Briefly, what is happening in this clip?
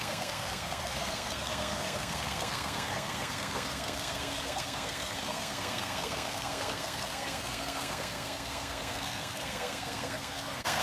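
Hot spring water running steadily from a pipe into a tiled bath.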